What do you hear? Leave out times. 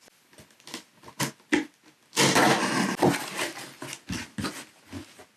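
Packing tape being ripped off a cardboard shipping box and the flaps pulled open: several rasping tears.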